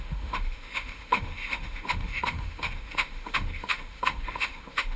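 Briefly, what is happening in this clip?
A canoe under way.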